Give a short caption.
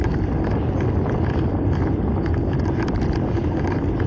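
Wind buffeting the microphone and tyres rolling on asphalt as a road bicycle rides at speed: a steady, even low rumble.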